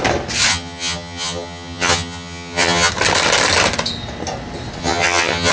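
Metal handling clatter: clinks, knocks and gritty scrapes as an iron ring stand is shifted about on a sand-strewn sheet-metal tray, with a longer scraping stretch about two and a half seconds in and a loud cluster of knocks near the end.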